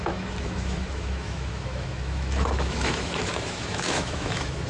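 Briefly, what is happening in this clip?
Blue woven-plastic IKEA FRAKTA shopping bags rustling and crinkling as they are lifted, moved and set down.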